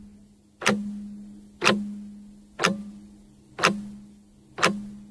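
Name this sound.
alarm clock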